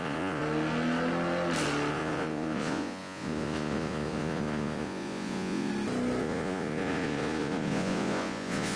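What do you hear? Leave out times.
Stage 2-tuned Audi RS6's twin-turbo V8 revving through its aftermarket exhaust, climbing and falling in several long sweeps. As the revs drop it fires off loud pops and bangs.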